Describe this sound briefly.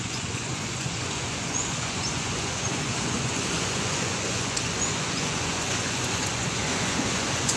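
Steady wash of small sea waves lapping at the shore and seawall, a soft even hiss with a few faint high chirps through it.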